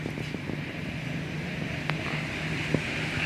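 Steady low mechanical hum with wind noise on the microphone and a few faint clicks; a hiss swells briefly near the end.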